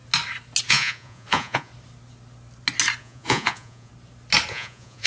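Three-bladed metal meat claws clicking and scraping against a glass baking dish while shredding cooked pork: about ten sharp, uneven clicks.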